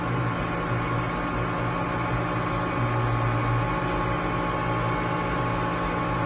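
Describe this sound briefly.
Steady static from a CB radio tuned to an open channel between transmissions, coming through its extension speaker: an even hiss with a low hum that swells and dips, and several faint steady tones.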